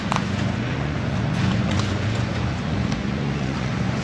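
A steady low hum from a running motor or machine, with a few faint clicks.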